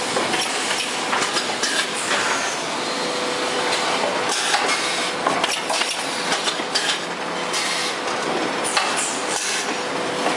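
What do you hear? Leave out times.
Automatic carton packaging line running: conveyors and machinery making a steady clatter with frequent clicks and knocks, over a faint hum that comes and goes.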